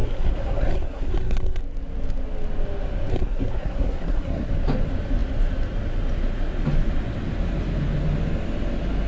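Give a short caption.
Cabin noise inside a van-based minibus on the move: a steady low engine and road rumble. Frequent small knocks and rattles run through it, and the engine note glides up and down a few times as the bus changes speed.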